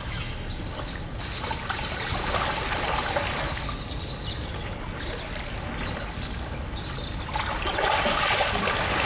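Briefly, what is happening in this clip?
Small lake waves lapping and trickling against the shore.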